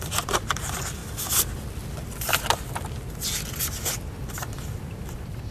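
Paper rustling and crackling in short crisp bursts as an envelope is opened and a folded letter is pulled out and unfolded, over a low steady room hum.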